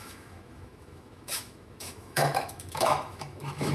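Metal spoon scraping and stirring cashew powder against a stainless-steel mesh strainer, pushing it through to sift out the coarse bits. It starts faint, and about halfway in come several short, strong scrapes.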